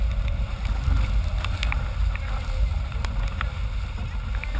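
Wind buffeting the GoPro's microphone in a heavy low rumble, with water rushing along the hull of a Formula 18 catamaran sailing fast. Scattered sharp ticks of water drops hit the camera housing.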